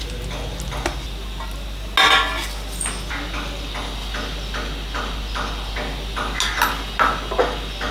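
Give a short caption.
Clinks of a metal spoon against a glass baking dish.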